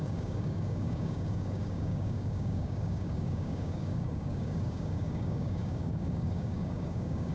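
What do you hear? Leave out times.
Car driving at a steady speed, heard inside the cabin: a steady low drone of engine and tyres on the road.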